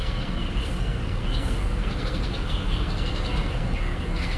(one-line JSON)
{"title": "彌陀公園, Kaohsiung City - Next to the park", "date": "2018-05-07 14:52:00", "description": "Next to the park, Traffic sound, Bird sound\nBinaural recordings, Sony PCM D100+ Soundman OKM II", "latitude": "22.79", "longitude": "120.25", "altitude": "7", "timezone": "Asia/Taipei"}